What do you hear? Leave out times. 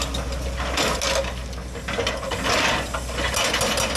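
Excavator-mounted hydraulic breaker hammering rock in long runs of rapid, even blows, with the excavator's diesel engine running steadily underneath.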